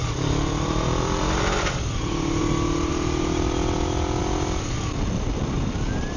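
Motorcycle engine accelerating through the gears: the revs climb, drop at a shift about a third of a second in and again about two seconds in, then climb more slowly until the rider eases off about five seconds in. Near the end a faint siren begins to rise.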